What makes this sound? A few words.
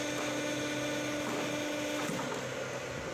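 machinery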